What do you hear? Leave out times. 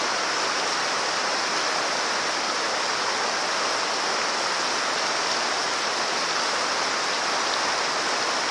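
Steady rush of a shallow, rocky river riffle, water running fast over stones around a wading angler's legs.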